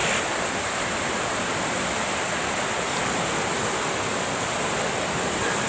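Steady rushing of a flooded river in spate, fast brown water running high over its rocky bed.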